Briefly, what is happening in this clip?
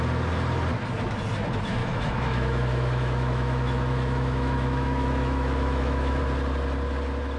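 Heavy truck's engine running with the propeller shaft spinning under it, a road test of a newly replaced drive shaft head.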